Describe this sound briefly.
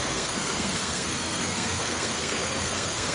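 Steady, even rushing of water from an indoor waterfall pouring down an artificial rock wall.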